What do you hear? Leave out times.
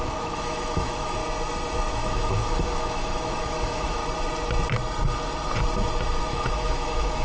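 Engines of cruise ships and their tenders heard underwater: a steady drone made of many fixed tones.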